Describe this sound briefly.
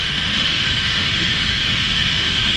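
Loud, steady rush of wind buffeting the microphone of a camera riding along a zipline, mixed with the whir of the trolley's pulleys running on the steel cable.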